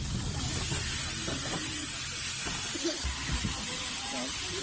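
Red-marinated meat and its sauce sizzling on a hot round grill pan, a steady loud hiss as the marinade is poured on and the pieces are stirred.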